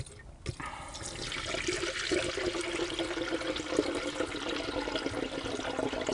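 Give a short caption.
Distilled water pouring from a plastic jug into a funnel on the engine's coolant filler, refilling the cooling system.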